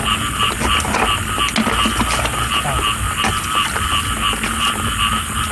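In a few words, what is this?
frogs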